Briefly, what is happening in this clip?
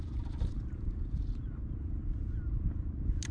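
Steady low rumble of wind on the microphone out on open water, with small knocks and clicks from the kayak and tackle.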